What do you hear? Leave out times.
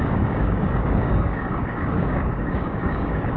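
Steady wind noise and rolling road rumble on the microphone of a handlebar camera on a moving bicycle.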